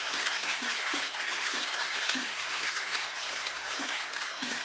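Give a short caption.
Marbles rolling and clattering through a large plastic marble run: a steady stream of clicks and rattles as they roll along translucent plastic tracks, spirals and tubes.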